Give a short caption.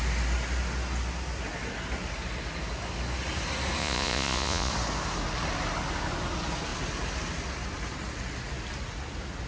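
City street traffic.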